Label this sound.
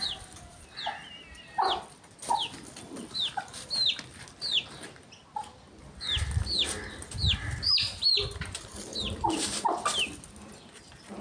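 chick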